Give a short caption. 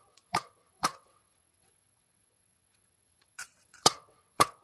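A hatchet chopping into dead branches.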